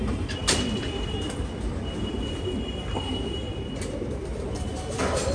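Racing pigeons cooing continuously, with a sharp click about half a second in.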